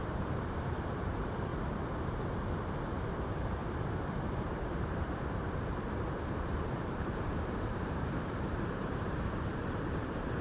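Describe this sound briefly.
River water pouring over a low weir and rushing through the rocky rapids below: a steady, unbroken rush of white water.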